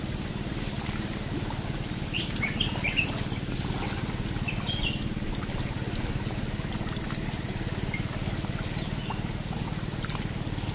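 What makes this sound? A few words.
ambience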